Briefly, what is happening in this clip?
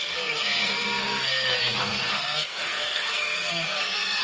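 Angle grinder with a cutting disc slicing through 2 mm steel plate. The motor's pitch sags and recovers several times as the disc is pressed into the cut, with short breaks between passes.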